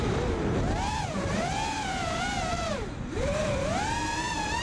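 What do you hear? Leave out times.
The brushless motors and propellers of an FPV freestyle quadcopter whine, their pitch rising and falling quickly as the throttle is worked, heard from the onboard camera.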